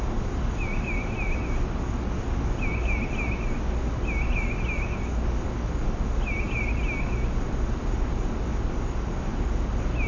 Soundscapes > Urban
AMBSubn-Summer Predawn on coastal island residential street, AC Hum, crickets, birds, distant traffic, 445AM QCF Gulf Shores Alabama Zoom F3 with Rode M5
Early Morning on residential street, coastal Alabama island, AC Hum, crickets, birds, distant passing traffic, 4:45AM
birds, birdsong, crickets, field-recording, morning, neighborhood, predawn, residential, summer